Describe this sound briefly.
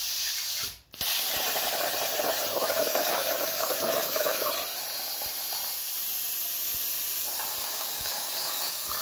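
Plasma cutter cutting steel plate on a homemade CNC table: the steady, loud hiss of the compressed-air plasma arc.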